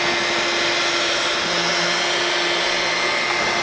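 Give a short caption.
Electric hand mixer running steadily at one speed, its two beaters whirring through a thick chocolate and heavy cream truffle mixture in a stainless steel bowl.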